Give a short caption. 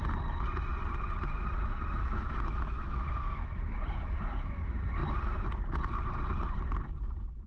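Traxxas Raptor R RC truck's brushless electric motor and drivetrain whining, heard from a camera on the truck, the pitch rising and falling as the throttle is worked over a heavy low rumble.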